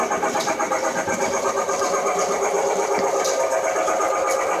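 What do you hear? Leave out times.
Toy train's small motor running steadily.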